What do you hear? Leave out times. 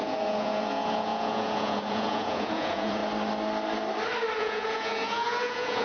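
Motorcycle engine revving hard, its pitch climbing and falling again and again.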